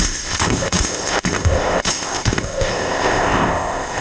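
A rapid volley of shotgun shots from several hunters firing at geese overhead, about seven sharp reports within two and a half seconds.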